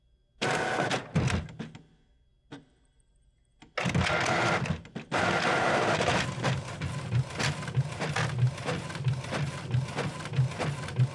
Sound effects > Objects / House appliances
Recording of my printer printing. It could be in an office. It could be at a school. It could be a high-tech sci-fi machine. Up to you! Have fun! Recorded on Zoom H6 and Rode Audio Technica Shotgun Mic.